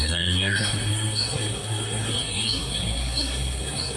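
A bird calling in a quick series of short, repeated notes, about three a second, for the first second or so, then a few scattered higher chirps, over a low steady rumble.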